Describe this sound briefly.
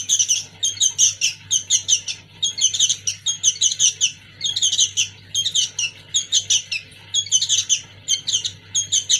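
Fledgling sooty-headed bulbul (kutilang) chicks calling without pause.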